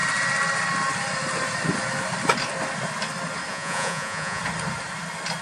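Case IH Optum 270 tractor's diesel engine running steadily under load as it pulls a Schuitemaker Robusta slurry tanker injecting slurry into grassland, with a couple of sharp knocks from the rig about one and a half seconds in. The sound eases off slightly as the rig moves away.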